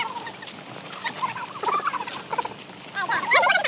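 Several people's voices overlapping in conversation, with rising and falling calls that get louder near the end.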